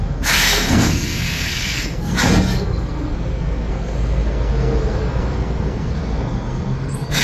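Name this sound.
steam press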